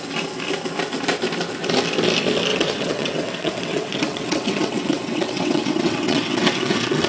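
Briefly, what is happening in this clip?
Model G5 tank locomotive running on the track, hauling four coaches up a gradient: a steady mechanical running sound with fine, fast clicking throughout. Four coaches is a bit too much for the locomotive on this gradient.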